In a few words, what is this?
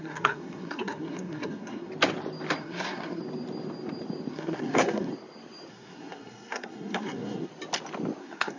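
scrap metal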